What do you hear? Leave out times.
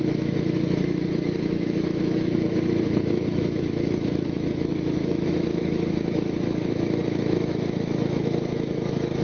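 The 6 hp single-cylinder engine of a 1970 Craftsman mini riding mower runs steadily under load while cutting grass.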